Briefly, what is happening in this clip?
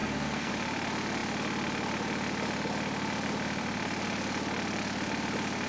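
Small petrol outboard motor running steadily at low cruising speed, its note shifting slightly a few times.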